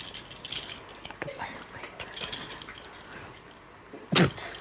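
Metal handcuffs clicking and ratcheting as they are closed around a man's wrists, with faint rustling. There is a short louder noise near the end.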